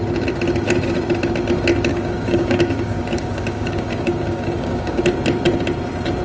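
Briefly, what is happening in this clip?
Manual engine lathe running at low speed, its chuck spinning while a tool cuts a steel angular pin, with a steady hum and bouts of irregular clicking and ticking from the cut. The workpiece is not gripped properly in the chuck and is wobbling.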